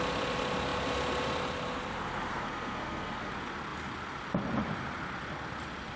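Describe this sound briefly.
Steady idling engine noise of emergency vehicles and equipment, with people talking.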